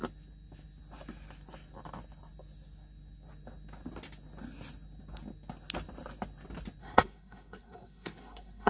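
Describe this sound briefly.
Plastic clicking, scraping and knocking as a USB charger socket is pushed and twisted into a dash-panel opening that is too tight for it, over a steady low hum.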